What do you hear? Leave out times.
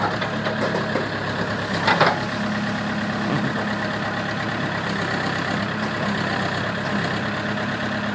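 Backhoe loader's diesel engine running steadily as its digging arm tears a tree out by the roots.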